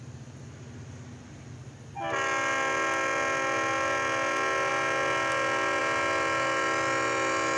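Diesel locomotive air horn, one long steady blast that starts about two seconds in and holds to the end. Before it there is only a low rumble.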